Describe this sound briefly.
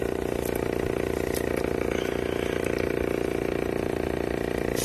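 Small portable tire inflator's piston compressor running steadily while pumping up a riding mower's tire.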